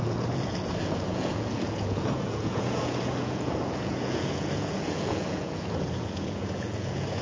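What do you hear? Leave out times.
Motorboat engines running through choppy water, with waves splashing and wind buffeting the microphone.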